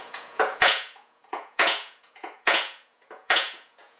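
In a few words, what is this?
knocking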